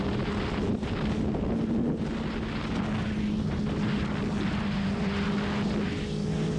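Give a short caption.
Suzuki Hayabusa's inline-four engine running under way at a steady pitch, with heavy wind rush on the microphone.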